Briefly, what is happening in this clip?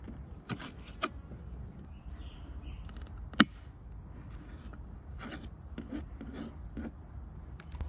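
Kitchen knife cutting sweet pepper on a plastic cutting board: scattered single chops and taps.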